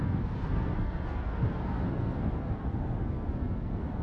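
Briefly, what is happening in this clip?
City street traffic noise, a steady rumble of road vehicles.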